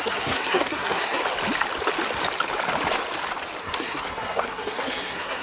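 River current flowing and gurgling steadily, with many small splashes.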